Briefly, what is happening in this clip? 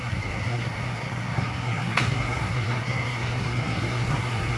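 Battery-powered air nail dryer's small fan motor running steadily, a constant hum with a thin high whine over it.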